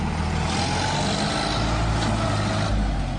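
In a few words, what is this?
tractor engine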